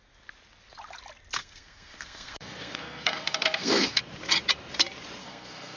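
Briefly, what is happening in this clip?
Ice-fishing gear being handled and set up on snow: a run of sharp clicks, knocks and scrapes from metal poles and equipment.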